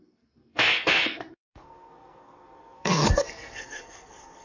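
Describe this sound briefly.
Domestic cats hissing: two sharp hisses in quick succession.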